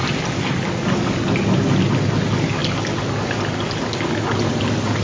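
Steady background hiss with scattered faint clicks and ticks, and no clear single source.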